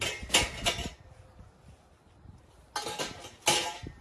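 Metal frame poles and support arms from an above-ground frame pool clattering and clinking as they are dropped onto a pile, in two bursts.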